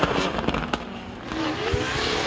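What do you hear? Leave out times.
Drift car on track, its engine revving up and down through the drift over the hiss of squealing tyres.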